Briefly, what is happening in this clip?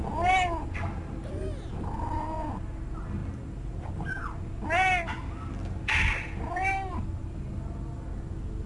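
Young kittens mewing: short, high-pitched calls that rise and fall, repeated irregularly, about eight or nine in all.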